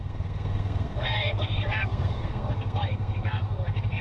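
Yamaha MT-03's parallel-twin engine running at low, steady revs as the motorcycle rolls slowly in traffic.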